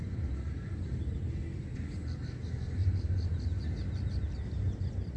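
Outdoor ambience with a steady low rumble. A bird calls in a quick run of high chirps from about one and a half seconds in.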